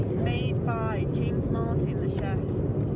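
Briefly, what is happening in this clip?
Jet airliner cabin noise in cruise: a steady low drone of the engines and airflow.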